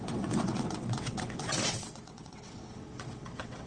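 Small plastic clicks and rattles from hands working on the underside of a Dell Inspiron 5720 laptop, with one sharp, loud snap a little under two seconds in, then a few faint ticks.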